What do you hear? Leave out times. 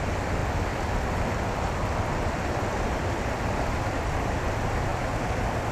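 Steady rushing of running water.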